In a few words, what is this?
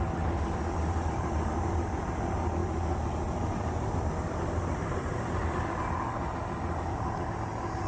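outboard motor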